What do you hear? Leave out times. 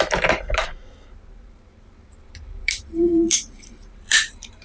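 Scattered sharp clicks and knocks of steel screwdriver bits and a plastic driver handle being lifted out of and set back into a moulded plastic case, with quiet gaps between.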